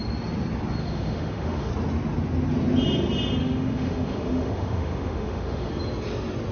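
Tata 407 four-cylinder diesel engine running a 25 kVA open generator set: a steady running drone that swells briefly near the end.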